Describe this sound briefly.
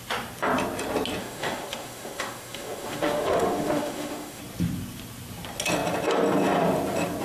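Irregular clicks, taps and scrapes of small metal and plastic parts being handled as an electric fuel pump and its wiring are fitted onto a fuel-tank sending unit.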